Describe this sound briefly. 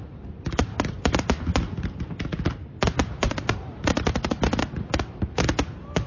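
Aerial fireworks shells bursting in a dense, continuous barrage of overlapping bangs and crackles.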